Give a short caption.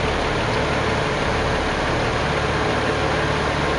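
BMW 135i's N55 turbocharged straight-six engine idling steadily, heard close with a broad hiss.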